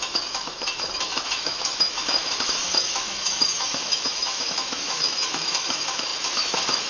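Automatic ampoule labeling machine running, with rapid, irregular clicking and clinking of small glass ampoules on its roller conveyor over a steady high whine.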